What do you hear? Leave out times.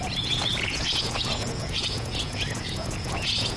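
Swallows twittering in a long run of short, high chirps.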